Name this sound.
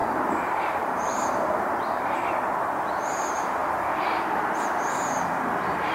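birds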